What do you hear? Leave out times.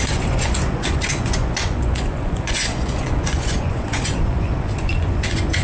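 Rustling and crinkling with scattered sharp clicks, as of things being handled.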